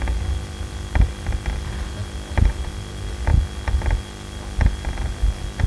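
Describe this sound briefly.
Steady electrical hum through the sound system, with irregular low thuds of footsteps on the stage as a line of students files past.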